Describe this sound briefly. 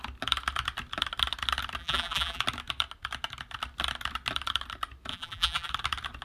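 Continuous fast typing on a Keychron K14 mechanical keyboard with Gateron Brown tactile switches.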